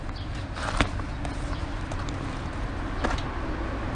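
Light handling sounds of a bicycle tyre and inner tube being worked off the rim by hand, with a sharp click about a second in and a few fainter ticks. Under them is a steady low rumble of city street background.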